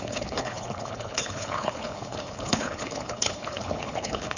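Mutton and tomato masala sizzling in a pot on a high flame while a steel ladle stirs and scrapes through it, with a few sharp clacks of the ladle against the pot. The masala is cooking down until the oil separates around the sides.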